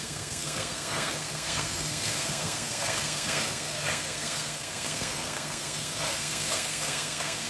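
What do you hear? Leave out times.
Freshly grated coconut sizzling in hot melted sugar caramel and ghee in a steel pan, with a spatula stirring and scraping through it in uneven strokes.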